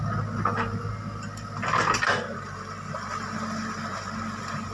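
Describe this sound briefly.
Sany SY55C mini excavator at work, its diesel engine running steadily under hydraulic load.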